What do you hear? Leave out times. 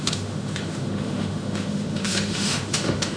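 A wrapper being crinkled and torn open by hand over a plastic bowl, with many small clicks and crackles over a steady low hum.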